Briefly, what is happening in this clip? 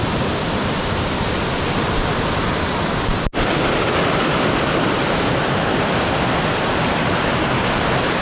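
Steady rush of creek water and a nearby waterfall, an even hiss with no pauses.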